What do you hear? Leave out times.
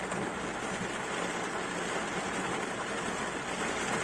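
Heavy rain hitting the car's roof and windshield, heard from inside the car as a dense, steady patter of many small impacts.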